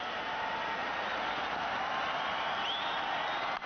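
Steady din of a large cricket stadium crowd, with a faint whistle and a single sharp click near the end.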